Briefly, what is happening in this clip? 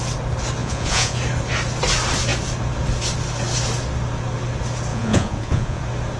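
A bathtub being lowered and shifted into its alcove onto a mortar bed, knocking and thumping against the framing and floor several times over a steady low hum.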